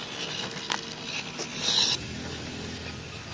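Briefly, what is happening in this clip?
Small electric motor and gears of an MN99S radio-controlled crawler whirring unevenly as it climbs over rocks, with its tyres scraping and clicking on the stones.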